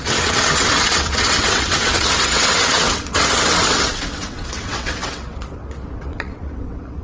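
Thin tissue paper crinkling and rustling as it is handled and slid off a wrapped handbag. It dies down about three quarters of the way through, leaving a few faint clicks.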